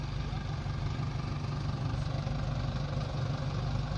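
Tractor diesel engines running steadily at a low, even drone, with no revving.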